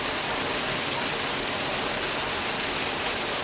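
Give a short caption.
Small artificial waterfall: a thin stream of water falling into a pool, splashing steadily on the water surface.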